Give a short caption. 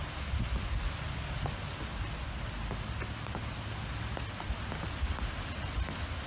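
Steady rain, a dense even hiss.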